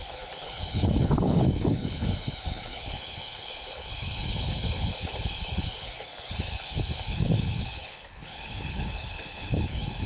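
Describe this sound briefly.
Wind buffeting the microphone in irregular gusts, over the faint, steady wavering whine of a radio-controlled model bulldozer's electric drive as it pushes dirt.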